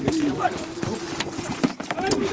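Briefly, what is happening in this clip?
Shouting voices with some drawn-out calls, cut by several sharp knocks of spears and weapons striking round wooden shields in a reenactment spear fight.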